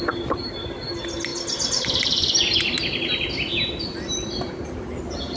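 A rapid run of high bird chirps lasting about two seconds, after two sharp clicks close together near the start.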